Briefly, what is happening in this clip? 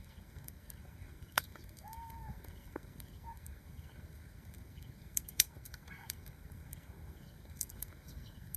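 Scattered sharp snaps and crackles from a small twig campfire and sticks being handled.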